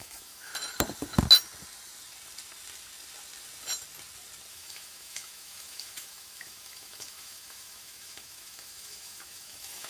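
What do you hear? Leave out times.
An egg with ham frying in a pan, sizzling with a steady hiss.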